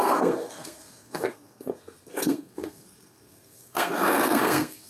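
Floor squeegee pushing soapy water and foam across a rough wet floor: a wet scraping swish at the start and another, starting sharply, about four seconds in, with a few small knocks and splashes between.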